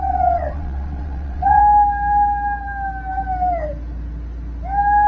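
Small dog howling: three long, steady high howls, each dropping in pitch as it ends, the third starting near the end.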